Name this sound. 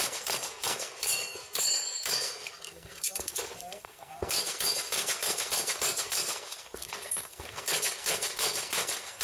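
handgun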